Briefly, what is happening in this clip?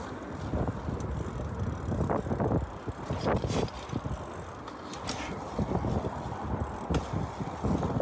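A mountain bike being ridden over city pavement: tyres rumbling steadily.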